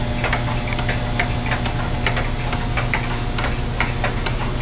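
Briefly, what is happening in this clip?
Antique mechanical pendulum clocks ticking, several at once and out of step, making a dense, uneven run of ticks over a steady low hum.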